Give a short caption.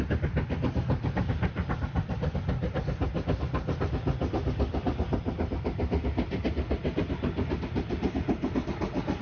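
LMS Black Five two-cylinder 4-6-0 steam locomotive No. 44767 working a passenger train, its exhaust chuffing in a steady, rapid beat as it passes, with the train's running noise on the rails.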